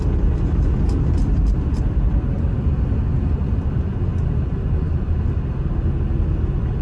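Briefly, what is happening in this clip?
Car cabin noise while driving: a steady low rumble of tyres and engine.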